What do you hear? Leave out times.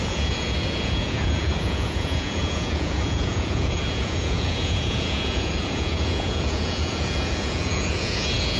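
Jet airliner engines running.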